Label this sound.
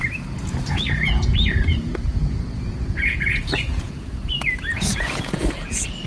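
bird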